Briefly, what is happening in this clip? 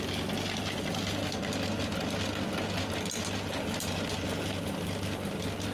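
Belt-driven No. 32 meat grinder running, a steady, evenly pulsing mechanical hum from its spinning pulley and auger.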